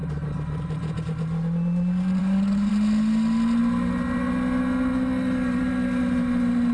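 Sport motorcycle engine heard up close from a camera mounted on the bike. The engine pulls harder about one and a half seconds in, its pitch rising smoothly as the bike accelerates down the straight, then holds steady and eases back slightly near the end.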